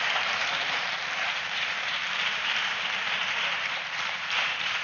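Applause from a group of seated people in a parliament chamber: steady, dense hand clapping.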